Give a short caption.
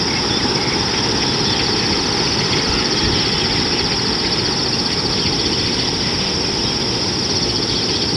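Steady high-pitched drone of an insect chorus, with short chirps scattered through it and a low even rumble underneath.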